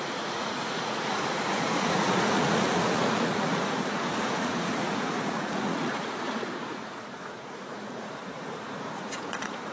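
Ocean surf washing on a shore: a rushing swell of waves that builds, then eases off. A short cluster of sharp clicks comes near the end.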